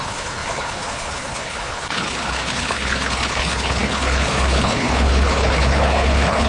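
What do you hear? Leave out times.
Shallow brook running over pebbles, a steady rush of water.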